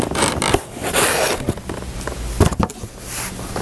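Cardboard mailer box being opened by hand: scraping and tearing noises, the longest about a second in, with rustling of the flaps and packing paper and a couple of knocks near the end.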